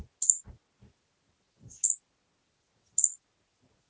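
Computer mouse buttons clicking: a few faint, sharp clicks spread over about three seconds, each with a soft low tap under it.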